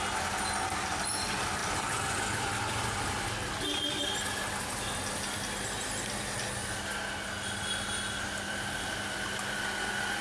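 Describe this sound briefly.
Steady street noise of passing traffic.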